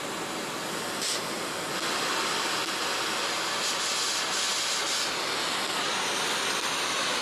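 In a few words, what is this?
cutting torch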